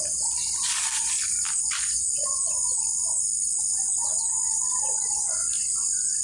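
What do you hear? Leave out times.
Steady high-pitched chorus of insects.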